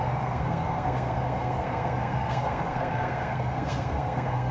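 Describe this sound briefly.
SRT Red Line electric commuter train running between stations, heard from inside the carriage: a steady rumble and drone over a constant low hum, with a few faint ticks.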